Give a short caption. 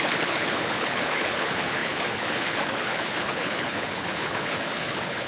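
Lionel model trains running on the layout's track.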